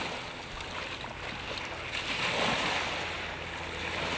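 Small waves washing onto a sandy shore, with wind buffeting the microphone as a steady low rumble. The surf swells about halfway through.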